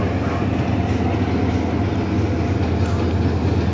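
Passenger train running along the track, a steady low rumble with a constant hum.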